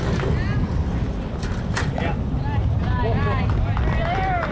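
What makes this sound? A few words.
baseball bat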